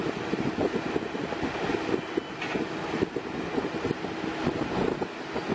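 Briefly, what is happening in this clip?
Diesel engine of a Dynapac padfoot vibratory roller running steadily under load as the machine climbs the ramps and drives onto a self-loader truck's deck, with a steady hum over its rumble.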